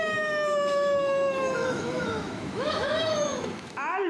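A high-pitched human voice whooping: one long held cry, about two seconds, sliding slowly down in pitch, then a couple of short rising-and-falling cries near the end.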